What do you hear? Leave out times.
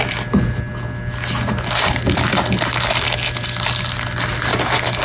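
Clear plastic bag crinkling as small valve seat cutters are handled and unwrapped from their packaging.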